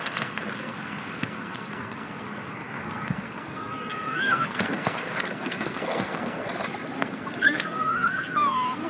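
Small dog whining in thin, high whimpers, about three seconds in and again near the end, over the splash and slosh of shallow lake water as it wades.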